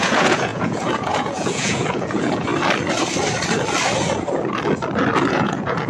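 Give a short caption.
Passenger train running at speed, heard from on board an LHB coach.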